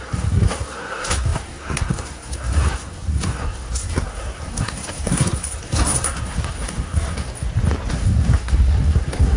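Footsteps on a gravel and dirt path, irregular steps crunching, over a low rumble.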